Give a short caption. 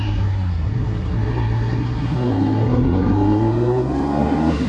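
Aprilia Tuono V2 motorcycle engine heard on board at riding speed, its revs climbing and dropping again and again as it accelerates out of bends and slows into the next, over steady wind rush.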